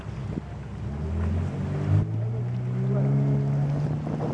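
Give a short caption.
Motorboat engine speeding up.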